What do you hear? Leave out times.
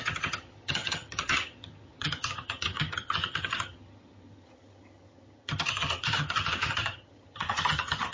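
Typing on mechanical keyboards, Kailh Red switches against Cherry MX Brown switches: fast, continuous key clatter in two long runs.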